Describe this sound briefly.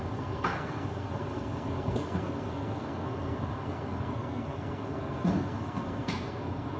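Paper towels wiping grease across a hot Bella ceramic-coated griddle, over a steady hiss, with a few brief knocks.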